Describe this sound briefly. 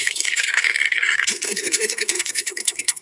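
Wire whisk beating eggs in a glass bowl, a fast scratchy rattle of strokes against the glass while hot milk is poured in and stirred.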